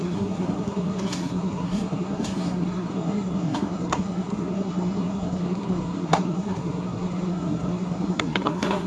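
A spatula stirring thick okra masala gravy in a non-stick kadai, with a few sharp clicks as it taps the pan and a short run of clicks near the end. A steady low hum runs underneath.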